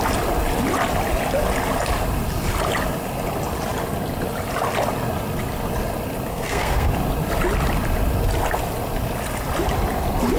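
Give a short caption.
Wind rumbling on the microphone over lapping lake water, with a few faint short splashes scattered throughout.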